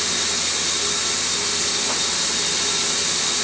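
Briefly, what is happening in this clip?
Band saw running steadily while ripping a small log lengthwise into wooden stakes, the blade cutting through the wood.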